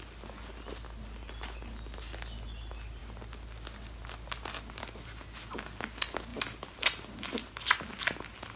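Newborn Golden Retriever puppies suckling at their mother, with faint wet smacking clicks that come more often and louder in the second half.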